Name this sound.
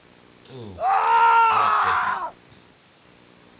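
human voice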